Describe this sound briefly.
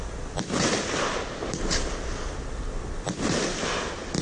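Firehawk One Minute Riot firework going off.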